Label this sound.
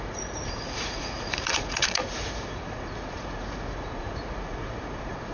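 air rifle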